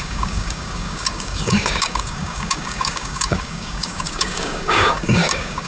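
Small sharp clicks from the combination dials of a small key safe being turned and set by hand, with the lock box being handled. One louder brushing sound about five seconds in.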